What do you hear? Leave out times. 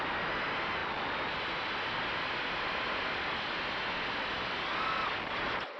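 Wizard X220 FPV quadcopter's brushless motors and propellers, heard through its onboard camera: a loud whirring rush mixed with wind noise, the pitch sliding up and down with throttle.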